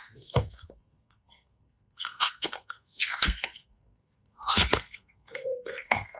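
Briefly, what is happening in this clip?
Slime being squeezed and poked by hand, giving irregular crackles, pops and squishes in uneven clusters.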